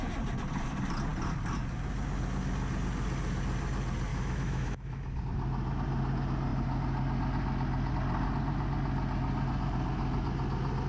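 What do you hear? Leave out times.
John Deere 8200 tractor's six-cylinder diesel engine running steadily at idle.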